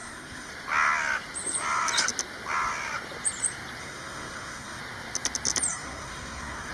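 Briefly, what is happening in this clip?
Birds calling over a faint, steady outdoor hiss.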